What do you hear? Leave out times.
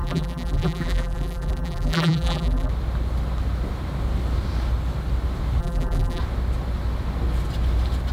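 Steady low hum, with a few sharp knocks.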